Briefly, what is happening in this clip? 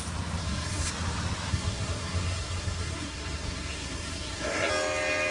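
Norfolk Southern GE Dash 9 diesel locomotives passing close by.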